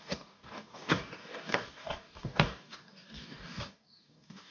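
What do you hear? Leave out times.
A cardboard retail box being opened and its packaging handled: irregular taps, clicks and scrapes of cardboard.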